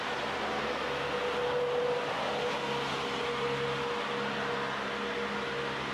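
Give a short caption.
Police water cannon truck working close by: a steady rushing noise of its engine and spray that swells and holds.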